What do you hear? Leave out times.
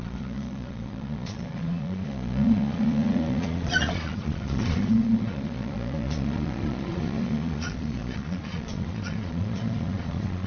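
Inside an Iveco Daily diesel minibus on the move: steady engine and road rumble with repeated short squeaks and clicks from the underbody parts, squeaking with wear.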